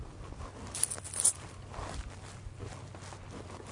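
Footsteps and light rustling in a quiet church over a steady low hum, with two short, sharp, hissy sounds about a second in.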